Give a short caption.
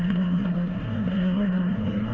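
Can-Am Maverick X3 turbocharged three-cylinder UTV engine running under way, its note wavering up and down with the throttle.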